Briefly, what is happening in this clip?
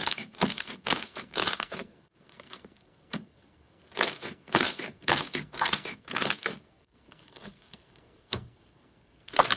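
Slime being squeezed and pressed by hand.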